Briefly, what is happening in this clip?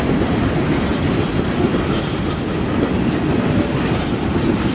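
Freight train passing, hauled by a 111Ed (Newag Dragon) electric locomotive with a string of open wagons.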